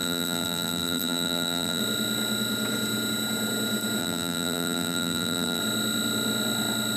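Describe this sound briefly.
Small metal lathe running steadily: an even motor hum with a constant high-pitched whine.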